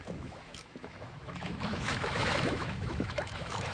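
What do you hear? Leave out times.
Low rumble of the boat with water sloshing.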